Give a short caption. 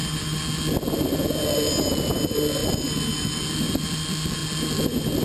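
Tricopter's three electric motors and propellers running in flight, heard from the onboard camera.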